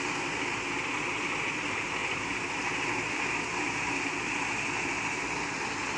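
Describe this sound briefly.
Heavy truck engine running steadily at idle, with a steady hiss over it; most likely the recovery trucks' engines kept running to work the crane and winch.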